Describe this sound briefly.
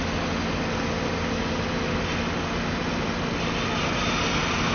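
Hino dump truck's diesel engine running steadily while its hydraulic hoist raises the tipper bed.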